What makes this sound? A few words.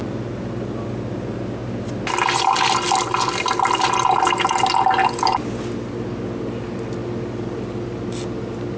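water tap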